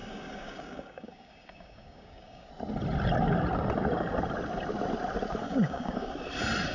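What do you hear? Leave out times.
Scuba regulator breathing heard underwater on the camera: rushing bubble noise from exhalations that swells and fades in long breaths.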